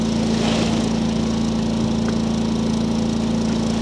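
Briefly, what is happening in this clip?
A small engine running steadily at one unchanging pitch, with a few faint clicks and knocks over it.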